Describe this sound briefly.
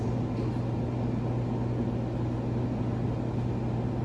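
Steady low electrical hum of laundry-room machinery, with a few brief knocks and rustles as clothes are loaded into a top-loading washer.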